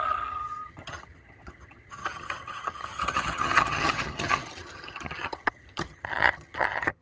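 A held vocal sound with a voice-like pitch ends about half a second in. Then come rustling, scraping and a run of light clicks and knocks as plastic toy dinosaurs are handled and moved about on a tile floor close to the microphone.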